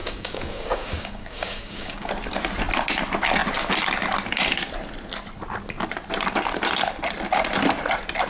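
Dog eating dry kibble from a slow-feeder bowl, with irregular crunching and clicking throughout. The bowl's ridges make him work around them and eat slowly.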